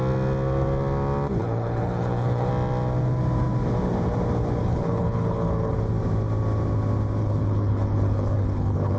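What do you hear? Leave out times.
Yamaha YZF-R7's 689 cc parallel-twin engine under way through an SC-Project exhaust.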